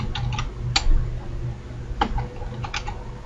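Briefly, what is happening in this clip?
Irregular clicks of a computer mouse and keyboard, single clicks scattered through with short runs of keystrokes, over a low steady hum.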